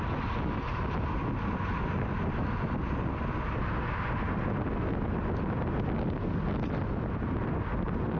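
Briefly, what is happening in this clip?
Wind buffeting the microphone of a camera on a moving electric scooter: a dense, steady rumble.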